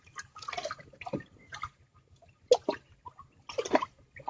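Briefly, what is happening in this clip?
Water splashing and dripping close beside a wooden canoe: a dozen or so short, irregular wet sounds.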